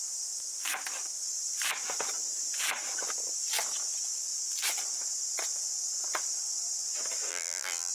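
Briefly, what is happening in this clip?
Kitchen knife chopping green onions on a wooden cutting board.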